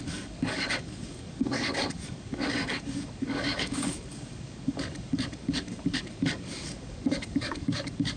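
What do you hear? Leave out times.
Black marker tracing over pencil lines on paper.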